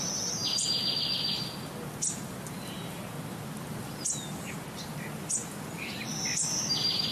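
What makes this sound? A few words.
birds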